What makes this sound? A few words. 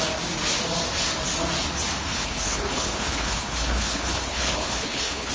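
floor scrubber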